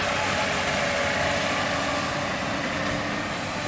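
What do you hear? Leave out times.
Komatsu PC200 hydraulic excavator's diesel engine running steadily, with a high hydraulic whine that rises and falls as the boom and bucket move.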